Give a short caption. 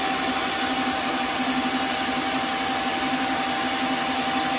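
A large wet/dry shop vacuum with a small micro-cleaning nozzle runs steadily, a constant loud hum with a steady whine. It is sucking out the bleach-rinse residue and dirt from the bottom of a window air conditioner.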